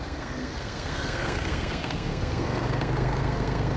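Motorcycle engine running steadily under way, a low even hum over road noise that grows slightly louder about three seconds in.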